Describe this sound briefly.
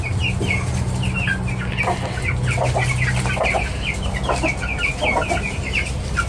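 A flock of Vorwerk chickens, young birds and adults, clucking and cheeping, with short high-pitched calls repeating throughout.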